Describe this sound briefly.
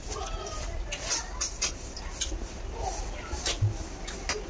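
Eating sounds from freshwater snails (ghongha) being sucked out of their shells with rice by hand.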